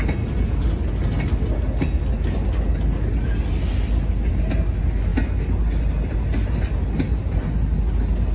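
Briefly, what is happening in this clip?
Freight cars, a tank car and boxcars, rolling past on the track.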